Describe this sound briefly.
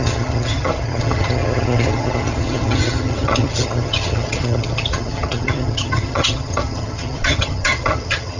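Fingers mixing rice on a stainless steel plate.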